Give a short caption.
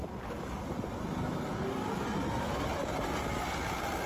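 Forklift engine running outdoors, with wind rumbling on the microphone.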